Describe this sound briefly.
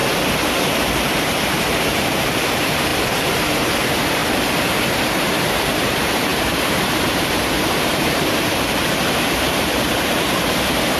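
Waterfall rushing steadily, an even wash of falling water with no other sound standing out.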